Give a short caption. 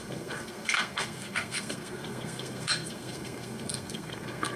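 Scattered light clicks and taps of a kitchen utensil against a saucepan and containers, with a few louder taps among them, as curry is added to the sauce.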